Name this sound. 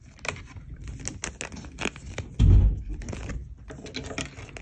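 foil wrapper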